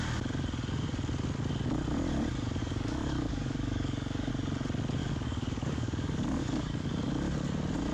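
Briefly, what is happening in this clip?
Enduro dirt bike engine running loud and steady, the revs rising and falling under changing throttle.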